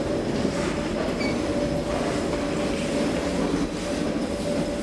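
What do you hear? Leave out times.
Metro train running in the underground station.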